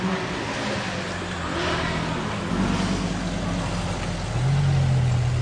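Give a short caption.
High-performance car engine revving: several short rev blips whose pitch rises and falls.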